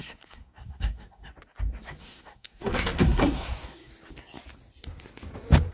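Panting breaths close to the microphone mixed with the rustle of a phone being handled, and one sharp knock about five and a half seconds in.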